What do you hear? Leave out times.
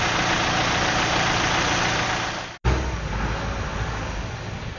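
Highway HHF truck-mounted pressure digger running.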